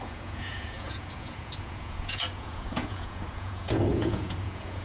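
Metal hand tools clicking and clanking against an engine: a few light ticks, a sharp click about two and a half seconds in, then a louder clank with a short ring about a second later as steel locking pliers (vice grips) come down on the aluminum intake manifold.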